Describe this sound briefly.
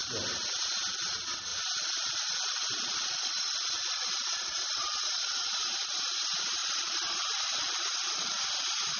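Liquid nitrogen being transferred by hose from a pressurised dewar into a telescope's cooled-detector dewar: a steady high hiss of cold nitrogen gas boiling off and escaping as the warm vessel fills, slowly getting louder.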